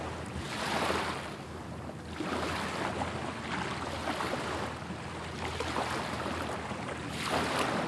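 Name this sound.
waves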